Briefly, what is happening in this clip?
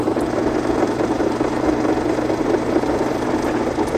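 Drill press running steadily with a microstop countersink cage, cutting countersinks for flush rivets in a thin rail plate. Scattered sharp clicks and ticks sound over the steady motor and cutting noise.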